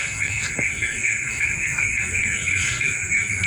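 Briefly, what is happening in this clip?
Insects buzzing in a steady high hiss.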